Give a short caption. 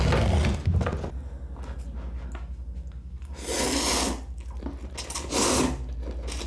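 A click.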